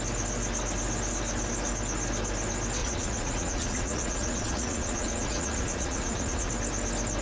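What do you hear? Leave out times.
Continuous high-pitched, rapidly pulsing chirring like crickets, over a steady low hum.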